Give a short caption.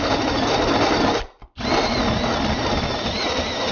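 A 12-volt cordless hand drill in its slow gear drives a one-piece carbide hole saw into quarter-inch steel plate.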